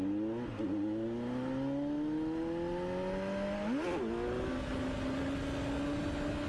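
Kawasaki Z900's inline-four engine pulling hard under acceleration, its pitch climbing through the gears, with two upshifts, about half a second in and about three and a half seconds in. Wind rush on the helmet microphone grows as the speed rises.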